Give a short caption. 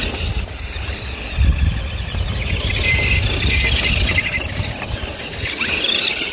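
Small electric RC crawler motor and gears whining in spurts as the Redcat Gen 7 crawls through snow, over a low, uneven rumble.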